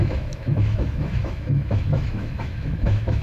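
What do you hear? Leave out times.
Train running along the track, heard from inside the carriage: a steady low rumble with irregular wheel knocks.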